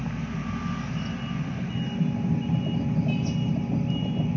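Tracked excavator's diesel engine running steadily, with its high single-tone travel alarm beeping repeatedly from about half a second in as the machine moves along the dirt road.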